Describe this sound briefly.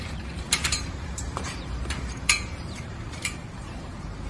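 Old roadster bicycle clicking and rattling as it is wheeled and ridden over paving stones: irregular sharp ticks from its chain and mechanism, over a low rumble.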